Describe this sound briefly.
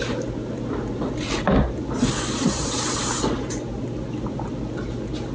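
Handling noise from a plastic cup on a kitchen counter.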